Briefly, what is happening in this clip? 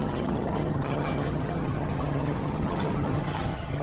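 Intamin roller coaster train running along its track, heard from a rider's chest-mounted camera: a continuous loud rumble that swells and eases with the ride.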